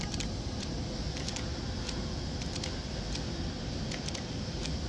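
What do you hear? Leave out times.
Steady workshop background noise with scattered faint, light clicks at irregular intervals.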